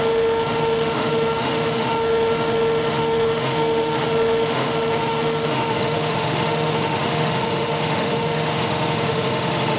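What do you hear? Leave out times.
Newspaper printing press and its delivery conveyor running: a steady, loud mechanical drone with held hum tones.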